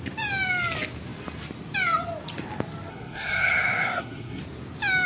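Domestic cat meowing four times, each meow falling in pitch, the third drawn out longest: the calls of a cat stuck on a roof, unable to get down.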